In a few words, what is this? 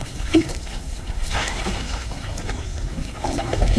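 boat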